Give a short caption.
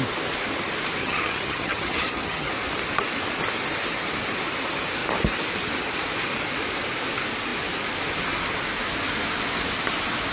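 Steady rushing of a waterfall.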